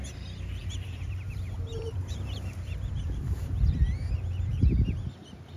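Small songbirds chirping and trilling, with a low rumble underneath that drops away about five seconds in.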